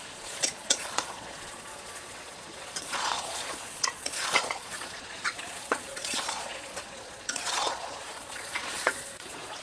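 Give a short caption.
Mutton curry and fried potatoes sizzling in a metal kadai while a spatula stirs and scrapes through them in repeated strokes.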